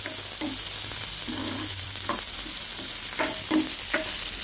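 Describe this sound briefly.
Chopped onions sizzling in hot oil in a pan while being stirred.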